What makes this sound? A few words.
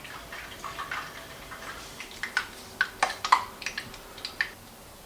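hot oil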